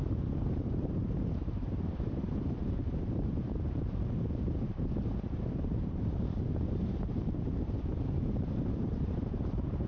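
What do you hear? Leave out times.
Steady low rumble of wind on the microphone and road noise from a camera mounted on a moving car.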